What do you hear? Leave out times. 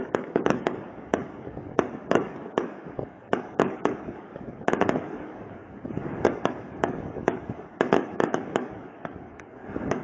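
Fireworks display: a long irregular series of sharp bangs and cracks from bursting shells, often several in quick succession.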